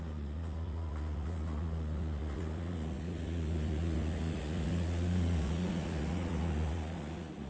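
Garib Rath AC coaches rolling past along the platform as the train pulls out: a steady rumble with a low hum underneath. It swells a little past the middle and eases near the end as the last coach goes by.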